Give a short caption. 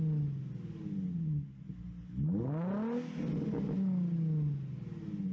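Nissan 350Z 3.5-litre V6 revved through a straight-piped ISR Blast Pipes exhaust, which gives a raspy, loud note.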